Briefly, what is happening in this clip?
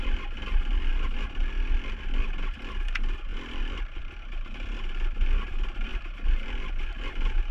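Dirt bike engine running and revving up and down in pitch as the bike is ridden over wet rocks and mud, with clattering and scraping.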